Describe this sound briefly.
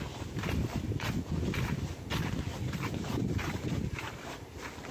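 A horse walking through dry fallen leaves.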